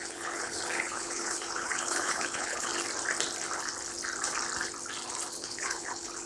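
Beef curry gravy faintly bubbling as it simmers on a low flame in an open pan, stirred with a wooden spatula partway through.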